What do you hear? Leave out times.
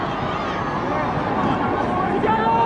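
Stadium crowd at a rugby league match: many voices shouting and calling out at once, a steady overlapping din with some held calls.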